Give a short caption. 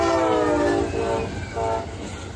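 Freight locomotive air horns sounding over the rumble of a passing train: three short blasts.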